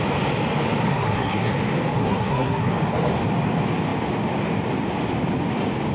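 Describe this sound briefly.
TRA EMU3000 electric express train pulling out of an underground station past the platform.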